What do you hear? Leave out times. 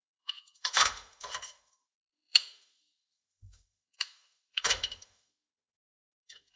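Kitchen handling of a glass jar of coconut oil and a nonstick frying pan: the jar is opened, solid oil is scooped into the pan and spread with a spatula.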